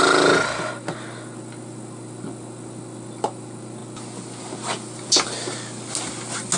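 A nauseated teenage boy gives one short, loud guttural sound over a plastic bucket right at the start. After it come quiet room tone and a few faint clicks.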